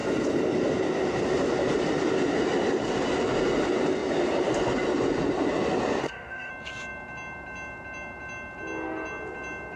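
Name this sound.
passenger train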